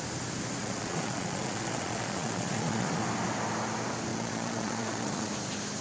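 Steady background noise with a low, even hum, swelling slightly about two and a half seconds in.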